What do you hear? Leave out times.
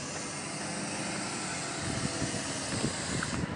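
Diesel engines of Nissan PKD 411 ten-wheeler trucks running and passing, their pitch rising and falling as they work.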